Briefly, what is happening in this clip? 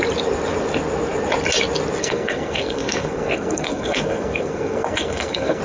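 Close-miked eating sounds of a man eating rice, curry and fried fish by hand: wet chewing with many short sharp mouth clicks and smacks, and a few longer, louder bursts.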